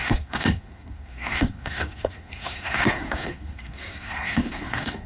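Paper Magic: The Gathering cards handled one at a time, each card slid from the back of the pack to the front. The cards give short papery swishes and light snaps, about one or two a second.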